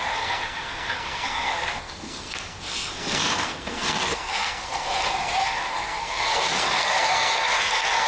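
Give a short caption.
Long-handled concrete float scraping and swishing across a freshly poured wet concrete floor in repeated strokes as the surface is smoothed.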